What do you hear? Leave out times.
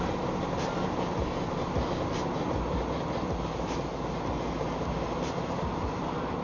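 Polaris 800 two-stroke twin snowmobile engine on a dyno, with Crank Shop trail pipes, running steadily.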